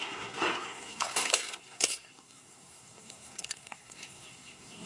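A freshly caught fish tipped from a steel pail into a tub of water, splashing and thrashing, with a few sharp knocks in the first two seconds, then quieter drips and small splashes.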